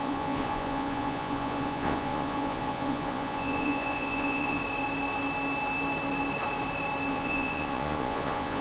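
Prague tram standing still at a stop, heard from inside: a steady electrical hum from its onboard equipment. A steady high tone joins from about three and a half seconds in and stops about a second before the end.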